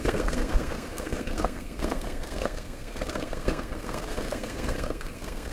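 Electric mountain bike with a Rocky Mountain Dyname 4.0 mid-drive motor descending a rough, rocky dirt trail: tyres crunching over gravel and stones, with many small clicks and rattles from the bike over the bumps.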